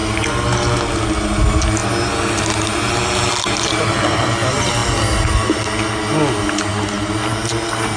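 Multirotor crop-spraying drone flying overhead, its rotors giving a steady buzz whose pitch wavers slightly. A sharp click about three seconds in, with a few fainter clicks elsewhere.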